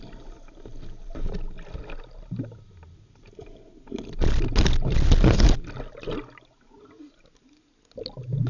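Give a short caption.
Muffled underwater rumble and sloshing picked up by a submerged camera.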